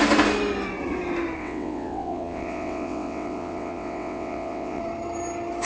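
On board a Wright Pulsar 2 (VDL SB200) single-decker bus: a sharp burst of air hiss at the start, then a whine that falls in pitch over about two seconds and holds a steady tone, and another loud burst of air hiss near the end.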